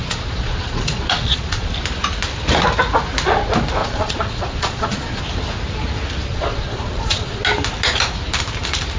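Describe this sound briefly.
Irregular crackling and clicking of fresh bamboo shoots being peeled and handled by hand.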